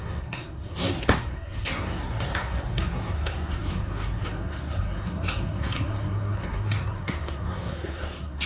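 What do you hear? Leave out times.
A person chewing and biting chicken close to the microphone: irregular small smacks and clicks of eating, over a faint low hum.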